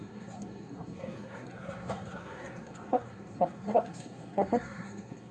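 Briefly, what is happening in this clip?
Aseel roosters.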